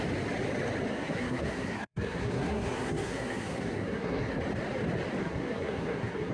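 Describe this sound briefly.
Heavy storm surf pounding and breaking against a harbour sea wall, with wind buffeting the microphone.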